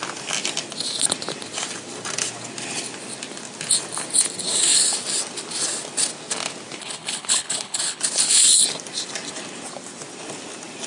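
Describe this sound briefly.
A sheet of paper being folded and creased by hand.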